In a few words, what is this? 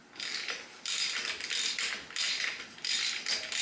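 ratchet wrench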